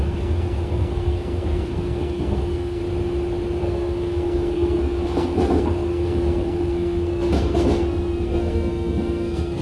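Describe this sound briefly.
Hanshin 5001-series resistor-controlled commuter car running, heard from inside the car: a steady low rumble of wheels on rail under a steady whining tone.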